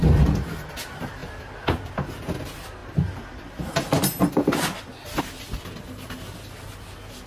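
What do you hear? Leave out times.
A large drywall sheet being handled and manoeuvred through a doorway.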